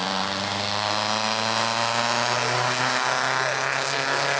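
Vintage sports car's engine running hard at a steady pitch as the car drives past on the hill-climb course.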